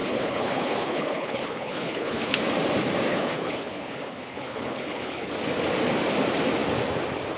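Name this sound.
ocean waves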